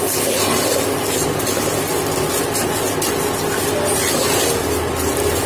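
Wooden spatula stirring soaked rice into the masala in an aluminium pressure cooker: a soft scraping and stirring with a few light taps against the pot, over a steady low hiss.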